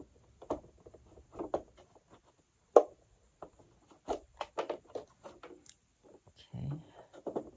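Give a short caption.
Plastic parts of a Eureka The Boss upright vacuum being handled and fitted together: irregular small clicks, taps and rustling.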